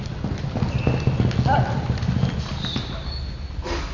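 Hoofbeats of a horse galloping on soft dirt arena footing, a rapid run of dull thuds.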